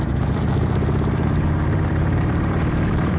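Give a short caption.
Harley-Davidson Low Rider S V-twin engine running on the road.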